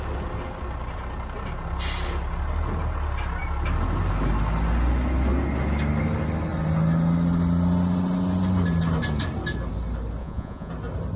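Sterling L7500 dump truck's diesel engine pulling away and accelerating, with a short hiss of air from the truck's air system about one and a half seconds in. The engine note rises to its loudest around seven and a half seconds in, then drops as the truck drives off.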